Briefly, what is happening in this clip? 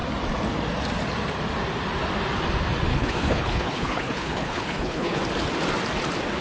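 Sea surf washing over the rocks of the shore, a steady rushing noise, with wind buffeting the microphone.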